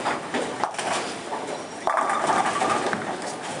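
Bowling-alley lane noise: a ten-pin ball is released and rolls down the lane with a knock early on. About two seconds in comes a loud, sudden clatter of pins being struck, a good hit, over the steady din of the other lanes.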